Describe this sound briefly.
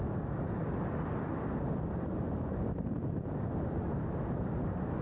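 Loud, steady rumble of wind buffeting the microphone, with no clear engine note.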